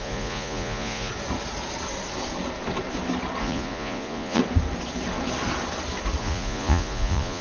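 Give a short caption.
Water running and draining steadily.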